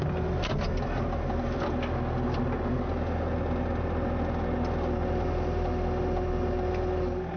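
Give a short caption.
Bobcat E55 mini excavator's diesel engine running steadily with a hydraulic whine as the machine works its quick coupler onto the brush cutter.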